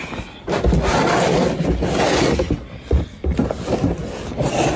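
Rustling and rubbing of laptop packaging: a cloth sleeve and cardboard box being handled, with a couple of light knocks about three seconds in.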